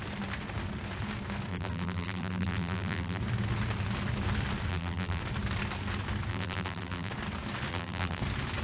Isleornsay, Skye, Scotland, UK - Waiting Out a Storm: Anchored (Part 2)
Recorded with a pair of DPA 4060s and a Sound Devices MixPre-3
7 July 2019